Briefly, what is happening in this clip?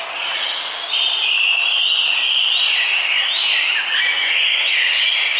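Herbal decoction boiling in a stainless steel pot.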